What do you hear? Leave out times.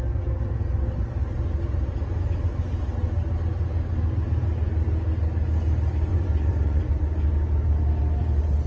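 Coal train rolling past.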